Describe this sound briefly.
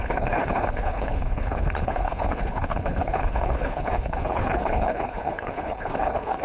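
Mountain bike ridden fast down a rough dirt trail over dry leaves: continuous rumble and rattle of the tyres on loose ground and the bike shaking over bumps, with many small knocks.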